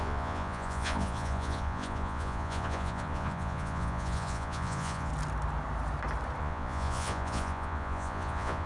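Scattered light knocks and scrapes of a Midea Easycool window air conditioner's case being handled and fitted into a window frame onto its support bracket, over a steady low rumble.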